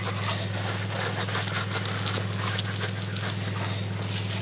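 Pressurised water from a garden hose spraying and spattering against a mountain bike's frame and wheels, over a steady low hum.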